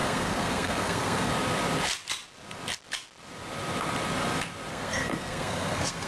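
Sharp clicks and clacks of a KSC Glock 18C airsoft pistol's slide being slid onto the frame and snapped into place. There are four loud clicks close together a little over one and a half seconds in, then a few lighter clicks as the pistol is handled, all over a steady hiss.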